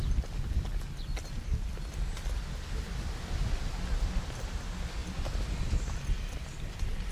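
Baby stroller wheels rolling over a paved promenade: a steady low rumble with a few faint knocks.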